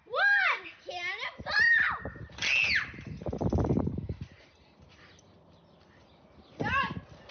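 A child's high-pitched wordless whoops and squeals, several in a row, each rising and falling in pitch. About three seconds in comes a dull low thump with a short rush of sound as a girl drops from a height onto the trampoline bed, and there is one more short shout near the end.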